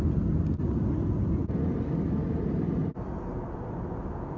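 Steady low rumble of an airliner heard from inside the cabin: jet engines and rushing air. It steps a little quieter about three seconds in.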